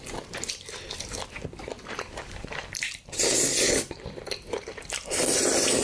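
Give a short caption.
Close-miked eating of crispy fried chicken drumsticks: crackling bites through the fried coating and wet chewing, with many small crunches throughout.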